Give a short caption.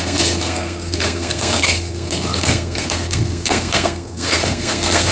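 Packing paper being unwrapped by hand, crinkling and rustling in irregular crackles and light clicks.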